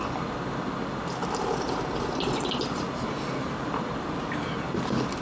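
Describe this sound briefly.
A man drinking from a small disposable cup: faint sips and swallows of liquid over a low steady hiss.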